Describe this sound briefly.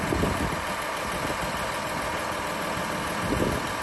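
Cummins ISM 350 inline-six diesel in a Kenworth W900 mixer truck idling steadily, with a few short low bumps over it.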